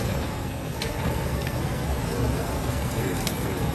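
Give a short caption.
Meatballs deep-frying in a wok of oil, a fine sizzle over a steady low rumble, with a few sharp metallic clicks of a metal skimmer against the wok.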